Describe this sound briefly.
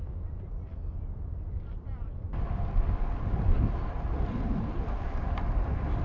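Wind rushing over a helmet-mounted action camera's microphone while riding a bicycle, a steady low rumble with hiss.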